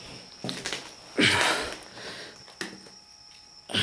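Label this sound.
footsteps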